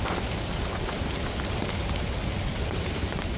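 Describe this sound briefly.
Scattered raindrops ticking now and then at irregular moments over a steady low background hiss of the wet outdoors after rain.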